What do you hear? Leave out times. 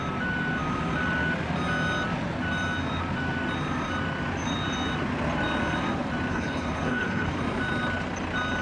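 Diesel engines of backhoe loaders running steadily, with back-up alarms beeping over them.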